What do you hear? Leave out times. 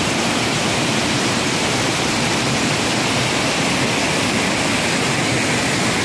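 Stream water rushing and splashing down over rocks in small cascades, a steady roar of white water.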